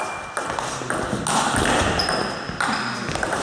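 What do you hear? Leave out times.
Table tennis rally: the celluloid ball clicks sharply off the bats and the table again and again.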